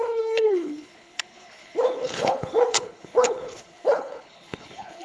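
Kangal shepherd dogs barking at a drone overhead. There is a long, howl-like call falling in pitch near the start, a run of about five short, deep barks in the middle, and another falling call near the end. The voice is hoarse.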